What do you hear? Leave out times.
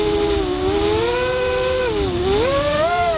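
Brushless motors and propellers of an ImmersionRC Vortex FPV racing quadcopter whining, heard from its onboard camera. Several close tones swoop up and down together in pitch as the throttle is worked.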